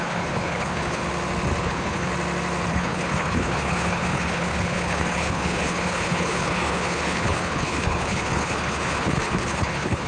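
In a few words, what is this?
tractor engine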